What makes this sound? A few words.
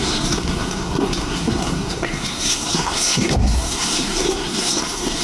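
rooster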